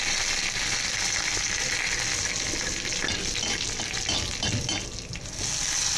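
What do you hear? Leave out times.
Hot oil sizzling in a cast-iron kadai as a tempering of split lentils and dried red chillies fries, with a steel spatula stirring and scraping the pan.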